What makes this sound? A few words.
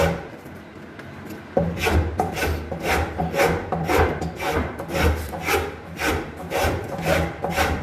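wood shaping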